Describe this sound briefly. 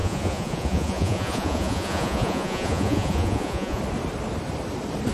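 Ocean surf washing steadily onto a beach, with wind rumbling on the microphone.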